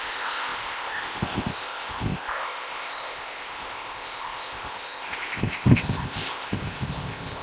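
Insects trilling in a faint, steady, high pulsing chirr. Several dull low thumps break in, the loudest cluster a little past the middle.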